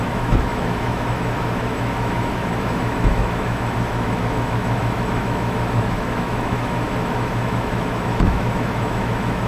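Steady background hum and hiss with faint steady tones, the kind a running computer and room make, broken by three short, soft low thumps about half a second, three seconds and eight and a half seconds in.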